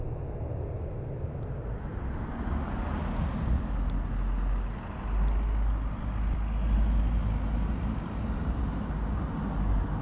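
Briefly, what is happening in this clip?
Road traffic on a town street: a steady rumble of vehicles.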